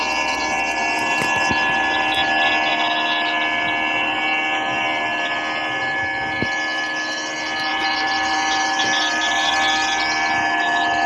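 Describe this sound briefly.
A steady whine made of several held tones over a hiss, with no break or change in pitch, like a motor or jet engine running.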